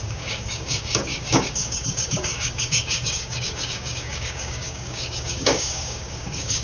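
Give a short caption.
Felt-tip marker scribbling back and forth on paper in a steady run of quick rubbing strokes, with a few louder scrapes now and then.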